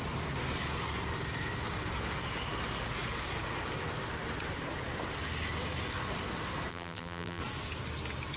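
Hot oil sizzling steadily as breaded cutlets deep-fry in a large pot, with scattered small crackles and a few light taps of metal tongs. A steady low rumble runs underneath.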